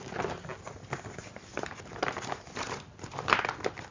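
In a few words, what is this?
paper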